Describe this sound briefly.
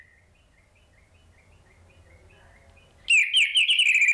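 Orange-headed thrush singing.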